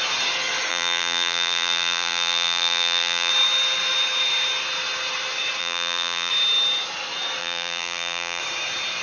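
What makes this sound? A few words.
hair dryer brush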